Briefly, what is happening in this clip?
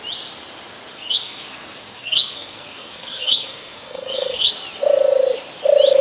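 Several songbirds chirping and calling, with short, sharp, repeated high notes throughout.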